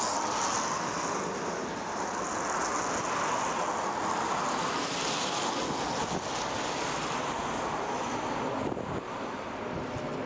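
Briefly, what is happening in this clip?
Airbus A320-family airliner with CFM56 turbofans passing low overhead after departure: a loud, broad jet roar with a high whine.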